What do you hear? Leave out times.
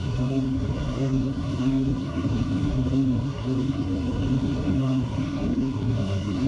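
Wake boat's inboard engine running steadily at surfing speed, an even hum, over the rushing churn of the boat's wake.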